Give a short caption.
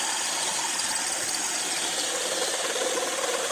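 Cordless drill with a glass hole saw boring into the bottom of a glass jar through a plastic guide, run dry without water.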